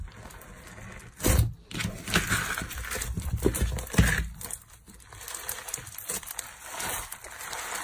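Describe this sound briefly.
Crunchy bead-packed slime (clear slime full of tiny plastic needle beads) being pressed, squeezed and stretched by fingers: a dense crackling crunch with many louder crunches on each squeeze.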